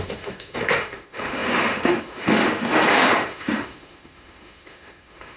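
Handling noise from tools and plastic parts being picked up and moved about: a few irregular scrapes, rustles and clicks, falling quiet about three and a half seconds in.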